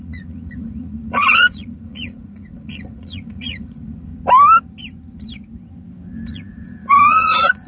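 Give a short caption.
Common myna nestlings begging while being fed.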